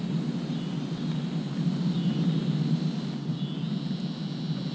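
Steady rain falling in woodland, with a high, even insect drone that dips briefly every second or so.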